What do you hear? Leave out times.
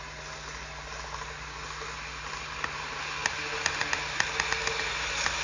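N gauge model trains running on the layout: small electric motors whirring, with a steady low hum under them. Many small clicks come as the wheels pass over the track joints and points. The whir swells and fades as the trains move.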